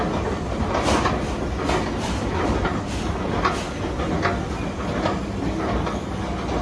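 Escalator running under load: a steady mechanical rumble and hum, with repeated clacks from the moving steps.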